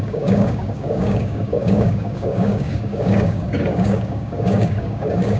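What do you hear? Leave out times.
GE Imagination 10 kg top-loading washing machine agitating a sofa-cover wash on a low water level.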